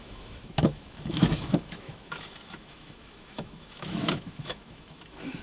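A wooden, mesh-sided bee box knocking and scraping against the bee vacuum's housing as it is worked out by hand. There is a sharp knock about half a second in, then a few softer knocks.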